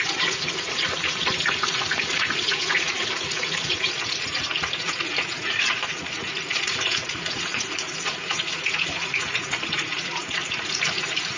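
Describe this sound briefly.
Pieces of fish deep-frying in hot oil in a karahi, with a steady sizzle and a constant fine crackle.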